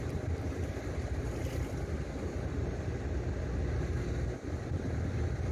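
Wind buffeting the microphone, a steady rumbling noise, over choppy harbour water lapping against the quay.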